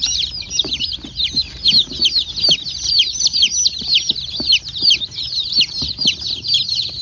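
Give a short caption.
A brooder full of day-old chicks peeping constantly, many high, quick chirps overlapping.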